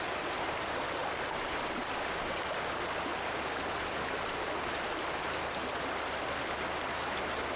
Cerezales del Condado, León, España - Puente del río Porma
El río Porma, desde el puente. Zoom H6, X/Y.